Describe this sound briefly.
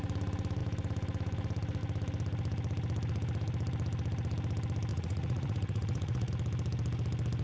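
A classic two-stroke dirt bike's single-cylinder engine settles after a rev and runs more quietly.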